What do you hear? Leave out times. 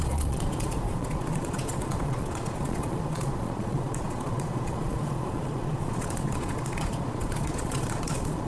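Typing on a computer keyboard.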